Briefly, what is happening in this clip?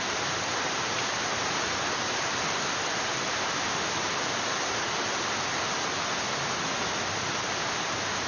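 Heavy rain falling, a steady, even hiss with no breaks.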